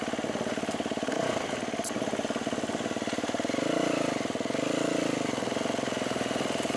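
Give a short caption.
Enduro dirt bike engine running while riding along a trail, its note rising and falling with the throttle.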